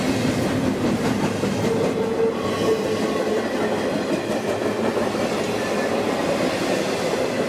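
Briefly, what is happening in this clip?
Norfolk Southern intermodal freight train's double-stack well cars and trailer flatcars rolling past, a loud steady rumble of steel wheels on rail with clickety-clack over the rail joints.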